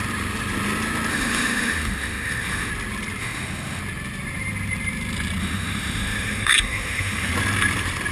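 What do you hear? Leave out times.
ATV (quad) engine running steadily as it climbs, its pitch rising and falling slightly.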